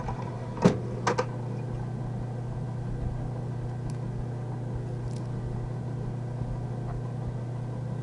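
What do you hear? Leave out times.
Electric ARPI scrap copper wire stripping machine running with a steady motor hum.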